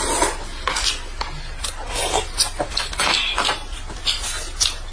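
Eating sounds: slurping from a cup of instant noodles and chewing dumplings, with short smacks and slurps every half second to a second over a steady low hum.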